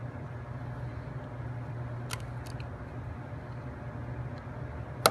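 A steady low hum in the room, with one faint click about two seconds in and a sharp double click near the end, from wooden toothpicks and a box cutter being handled on a wooden workbench.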